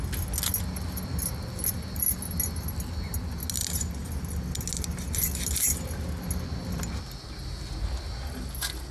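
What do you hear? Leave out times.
Small fish being scaled by scraping them against a curved iron cutting blade, giving a few sharp metallic scrapes.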